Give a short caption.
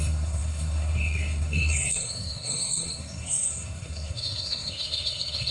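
Several songbirds singing.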